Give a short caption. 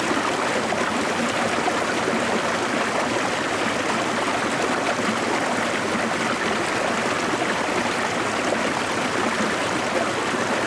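A stream of running water flowing steadily, an even, unbroken rush of water.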